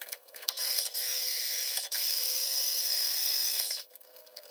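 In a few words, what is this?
power tool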